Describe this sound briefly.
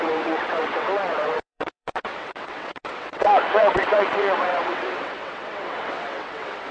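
Voices coming over a CB radio receiver, garbled and warbling too much to make out, cutting out completely for short moments several times.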